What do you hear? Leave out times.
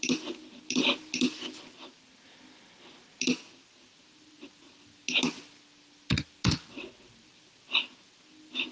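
Computer mouse clicks and keyboard keystrokes, sharp and irregular, coming singly and in quick runs, over a faint steady hum.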